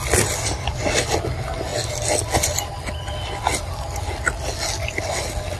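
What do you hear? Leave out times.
Macaques handling and chewing pieces of fruit close by: scattered small crunches, clicks and rustles.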